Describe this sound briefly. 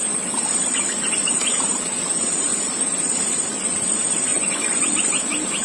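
Steady high-pitched drone of insects.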